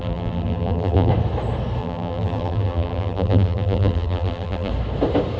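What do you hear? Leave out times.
Train running along the line, heard from inside the carriage: a steady rumble of wheels on rail.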